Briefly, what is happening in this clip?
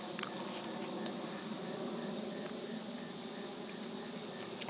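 A steady, high-pitched chorus of crickets and other insects, with a faint chirp repeating at an even pace beneath it.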